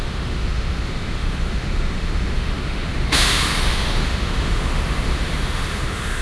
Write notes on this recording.
Next to the factory, traffic sound